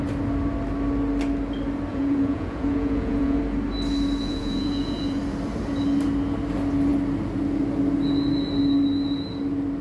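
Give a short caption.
LRT Jabodebek light-rail train running along the line, heard from inside the passenger car: a steady low hum over running noise.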